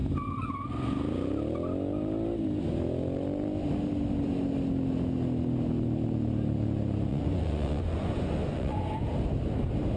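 Motorcycle engine accelerating hard, its pitch climbing, dropping at a gear change about two and a half seconds in and climbing again, then settling and slowly easing off as it cruises. Heavy wind rush runs underneath throughout.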